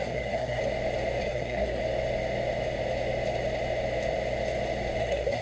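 A steady mechanical hum and whir, like a motor or fan running, unchanging throughout.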